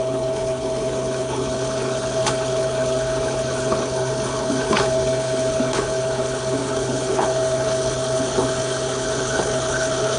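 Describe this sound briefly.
Electric pottery wheel motor humming steadily while a wire loop trimming tool scrapes ribbons of leather-hard clay from the foot of an upturned bowl, with a few faint ticks.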